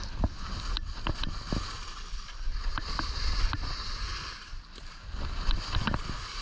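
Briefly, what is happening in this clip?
Skis scraping and carving over packed snow, with wind rumbling on the microphone and scattered sharp clicks.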